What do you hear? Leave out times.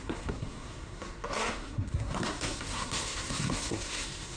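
Plastic shrink wrap being torn and crinkled off a sealed cardboard trading-card box, with light knocks as the box is handled on the table.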